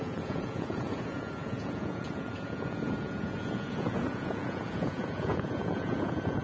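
Wind buffeting the microphone on a moving motorbike, with the bike's running engine and road noise underneath and a faint steady high whine.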